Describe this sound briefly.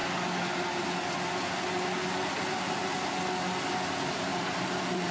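Krone BiG X 530 forage harvester chopping maize under load with a tractor running alongside: a steady, loud mechanical drone with a dense rushing hiss.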